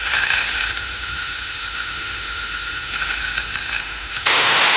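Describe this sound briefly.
A fidget spinner held in a spring clamp whirring faintly as it spins.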